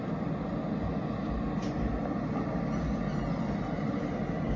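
Steady city street traffic: the rumble of passing vehicles' engines and tyres, with one short sharp click about one and a half seconds in.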